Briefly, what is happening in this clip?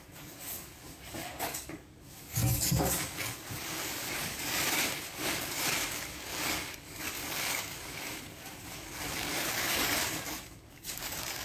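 Plastic sheeting crinkling and rustling in uneven bursts as it is pulled off a photocopier by hand.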